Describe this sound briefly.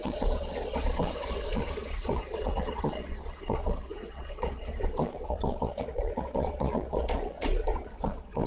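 Typing on a computer keyboard: quick, irregular runs of keystrokes with short pauses between words and phrases, over a steady low hum.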